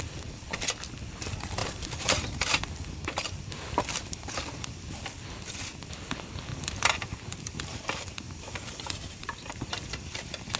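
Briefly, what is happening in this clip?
Wood fire crackling, with irregular snaps and a few louder pops over a low steady rumble.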